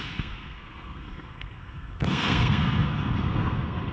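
Aerial firework shell: a sharp crack of the launch at the start, then a loud bang as a shell bursts about two seconds in, followed by a long rumbling echo.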